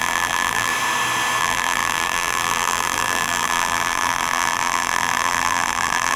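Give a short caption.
Heat gun running steadily, a rush of air with a steady high whine, blowing hot air over heat-shrink tubing on a paracord zipper pull.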